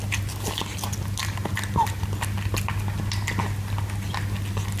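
A Devon Rex cat chewing and crunching broccoli and mashed potato from a bowl: faint, irregular crunchy clicks, several a second, over a steady low hum.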